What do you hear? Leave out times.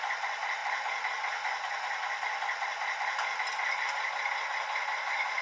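Sound decoder in a Piko model of a PKP SU45 diesel locomotive playing a steady diesel-engine idling sound through its small speaker.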